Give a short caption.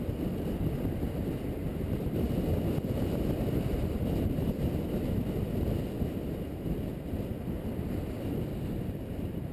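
Wind rushing over a moving action camera's microphone on a fast bicycle descent.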